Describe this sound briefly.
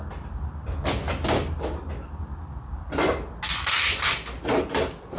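Clicks and knocks of a circuit board being worked loose and slid out of a photocopier's sheet-metal chassis.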